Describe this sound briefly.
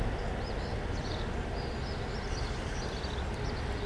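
Steady low rumble of highway traffic.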